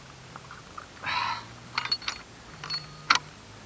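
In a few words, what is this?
hands handling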